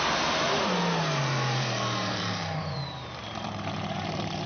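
Mud drag racing car's engine at full throttle at the end of its pass, then falling in pitch and fading as the driver lifts off past the finish. A steadier, lower engine sound carries on near the end.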